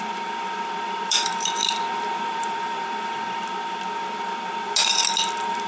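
Metal spoon clinking against a glass bowl as diced potato filling is scooped out and spooned onto a tortilla: a few sharp clinks about one and a half seconds in and another short cluster about four and a half seconds in, over a faint steady hum.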